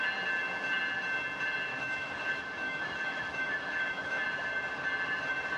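BNSF diesel freight locomotive and its train rolling slowly by, a steady rumble and rail noise with a thin, high, steady tone held over it.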